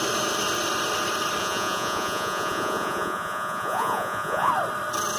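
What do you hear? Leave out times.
Homemade CNC lathe turning an aluminium ball. The spindle runs steadily, and the tool takes repeated cutting passes that each add a hiss of cutting noise.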